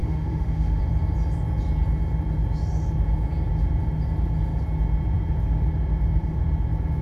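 Passenger ferry's engine running steadily at cruising speed: a loud, even low drone with a steady whine over it. The wake rushes past, with a few brief splashes of spray.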